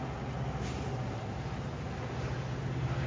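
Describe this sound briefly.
Norfolk Southern diesel freight locomotive sounding its multi-note air horn as it approaches and passes.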